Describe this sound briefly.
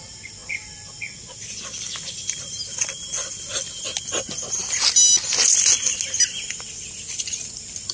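The electric motor and gearbox of a 1/10-scale RC rock crawler, giving a high whine.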